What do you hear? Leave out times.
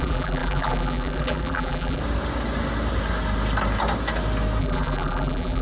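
JCB backhoe loader's diesel engine running steadily while it digs.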